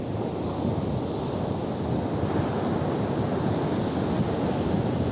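Ocean surf breaking and washing up a sandy beach, a steady rushing that swells a little toward the end as the next wave breaks, with wind rumbling on the microphone.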